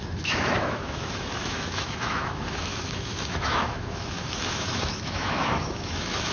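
Dry, gritty crumbled cement powder with small pebbles being scooped and poured by hand, a grainy pouring hiss that swells about once every second or so as each handful falls.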